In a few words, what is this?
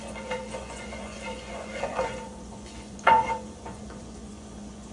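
stirring pan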